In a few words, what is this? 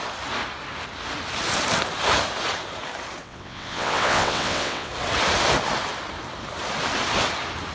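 leaves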